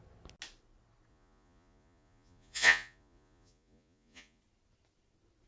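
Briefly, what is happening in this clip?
A few separate sharp mechanical clicks and knocks from handling a homemade crossbow and its trigger mechanism.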